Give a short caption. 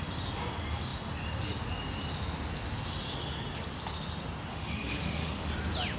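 Birds chirping and calling against a steady low background rumble.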